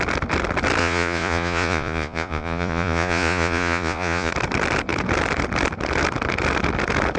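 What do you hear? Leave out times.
Steady wind rush buffeting the microphone of a camera moving fast down a dirt forest trail, with frequent small knocks and rattles from bumps in the track.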